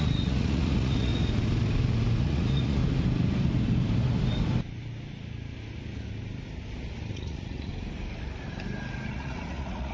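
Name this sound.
crossing alarm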